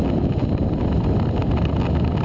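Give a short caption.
Motor scooter riding at road speed, recorded from a camera on the bike: loud, steady wind rush over the microphone mixed with the engine's drone.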